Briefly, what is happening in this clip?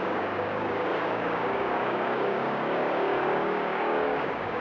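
Motorcycle engine running hard under load on an inertia dyno, spinning up the heavy dyno wheel. The engine note climbs gradually and grows louder.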